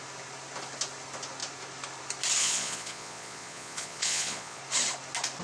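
Irregular metal clicks and short rattles of steel bolts and a tool being handled and set into an aluminium Toyota A750E transmission valve body. The loudest clatter comes about two and a half seconds in, with a few more near the end. A steady fan hum runs underneath.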